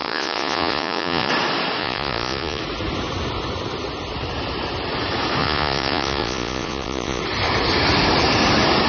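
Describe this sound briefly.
Sea waves washing onto a shore.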